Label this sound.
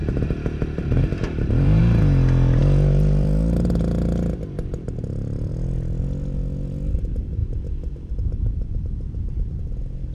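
moped engine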